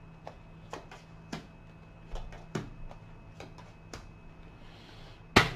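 Tarot cards being handled and laid on a table: scattered light clicks and taps, with one sharp, louder slap about five seconds in.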